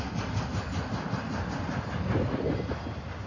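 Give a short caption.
BNSF intermodal freight train's cars rolling past close by: a steady rumble and rattle of steel wheels on the rails, with a few louder clanks as the wheel trucks go by.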